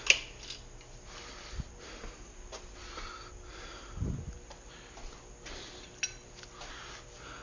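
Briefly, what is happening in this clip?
Hand ratchet clicking on the main bearing cap bolts of an upside-down V8 engine block, with scattered metal clinks of tools and caps.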